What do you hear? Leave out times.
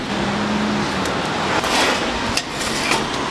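Steady street traffic noise.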